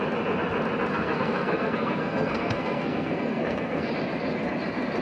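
Model trains rolling along the layout track close by, wheels on rail making a steady rumble.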